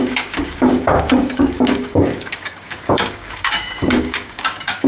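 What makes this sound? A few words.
clicks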